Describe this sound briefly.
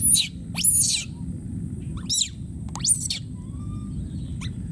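Baby macaque calling.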